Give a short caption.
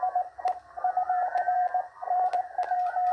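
Shortwave receiver audio from a RadioBerry software-defined radio tuned to the 40-metre amateur band's CW segment: a Morse code signal heard as a beat tone of about 700 Hz, keyed on and off over band static.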